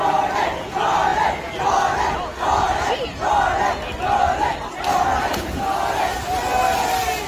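A crowd of teenagers shouting and yelling at once, many high voices overlapping in loud, surging waves.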